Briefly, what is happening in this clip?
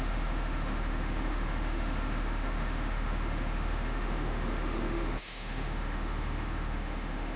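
Hyundai mini excavator's diesel engine running steadily as the machine works its way off a flatbed truck deck.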